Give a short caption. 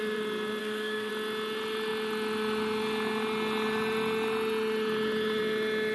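Hirobo Shuttle glow-engine RC helicopter spooling up.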